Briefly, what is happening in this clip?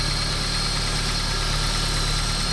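Ford C-Max petrol engine with an LPG conversion idling steadily while an aerosol spray can hisses continuously over the intake manifold. The idle does not change under the spray, so the sprayed spot is not where the engine is drawing false air.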